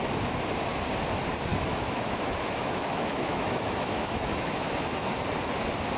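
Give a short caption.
Waterfall plunging from a sea cliff into the ocean.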